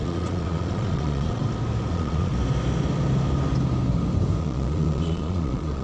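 Steady drive noise of a moving road vehicle: a low engine hum under tyre and wind noise, with a faint steady whine above.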